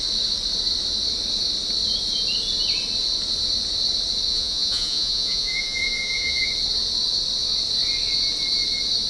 Zhonggua Rd., Puli Township - Bird calls
Early morning, Bird calls